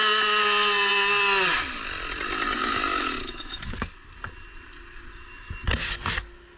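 Chainsaw running at full throttle for about two seconds, then dropping in pitch as the throttle is released. A rougher rumble follows, then a few sharp knocks later on.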